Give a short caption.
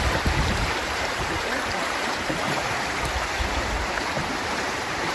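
Creek water rushing steadily over shallow riffles.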